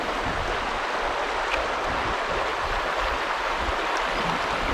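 Steady rush of a shallow river riffle, water running over gravel.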